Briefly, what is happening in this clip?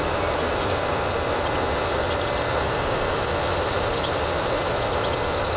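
Electric nail drill whining as its bit grinds gel off fingernails, with scratchy grinding coming and going, over the fan hum of a nail dust collector.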